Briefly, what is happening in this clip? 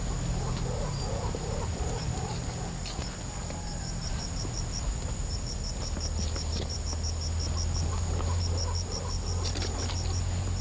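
Insects shrilling: a steady high-pitched drone.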